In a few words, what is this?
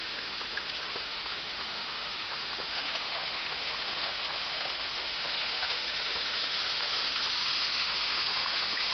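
stream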